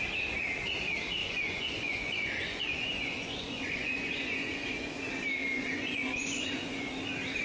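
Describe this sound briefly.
Tropical forest ambience.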